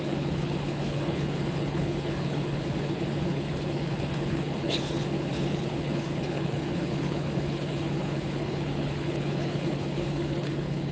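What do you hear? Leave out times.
Cabin noise of an Airbus A320 taxiing, heard from a window seat: its engines give a steady, even drone, with a few faint ticks.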